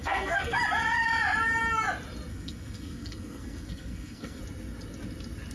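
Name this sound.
rooster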